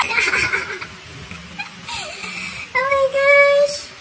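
A high-pitched wordless voice. At the start it gives a short squeal that rises in pitch, then it goes quieter, and near the end it holds one steady note for about a second.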